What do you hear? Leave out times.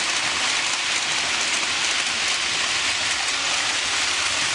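Several Lionel toy trains running on three-rail track: a steady, even clatter and whir of wheels on the rails and the locomotives' motors.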